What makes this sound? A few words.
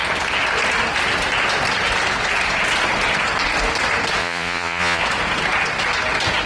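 audience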